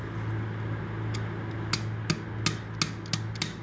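Ball bearing being tapped down onto the shaft of a paper cup machine's knurling unit: about seven sharp taps, unevenly spaced through the second half, over a steady low hum.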